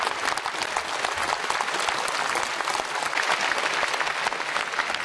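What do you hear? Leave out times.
Large concert audience applauding: dense, steady clapping from many hands.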